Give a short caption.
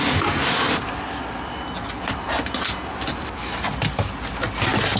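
Cardboard box being opened and unpacked by hand: flaps and packing scraping and rustling, with several sharp taps and clicks in between.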